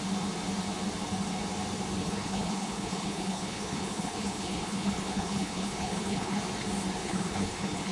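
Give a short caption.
Steam locomotive No. 850, a Southern Railway Lord Nelson class 4-6-0, approaching at the head of a train of coaches. Its sound slowly grows louder over a steady low hum.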